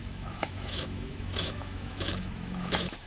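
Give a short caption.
Cabbage being sliced on a traditional curved floor blade (aruvamanai), with crisp cuts about a dozen times at uneven intervals.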